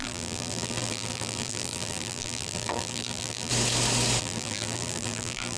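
Diced rutabagas frying in oil in a skillet on high heat: a steady sizzle, with a few light clicks.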